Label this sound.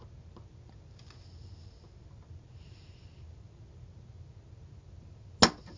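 solder sucker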